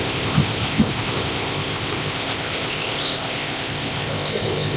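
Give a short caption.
Steady hum and hiss of aquarium pumps and circulating water in a saltwater fish-tank system.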